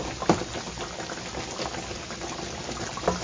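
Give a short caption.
Steady bubbling and sizzling of food cooking in skillets: onions frying in oil and flour beside steaks simmering in gravy. A few light clicks.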